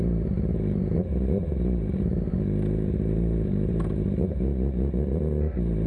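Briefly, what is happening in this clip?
BMW S1000RR inline-four idling steadily through an Akrapovic full exhaust system.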